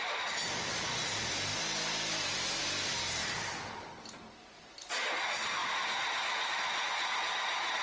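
Honda 4514 lawn tractor's liquid-cooled twin-cylinder engine cold-starting on jumper cables from a weak battery. It cranks and fires with a rising pitch for about four seconds, then falls away. About four and a half seconds in it comes back in at once and keeps running steadily.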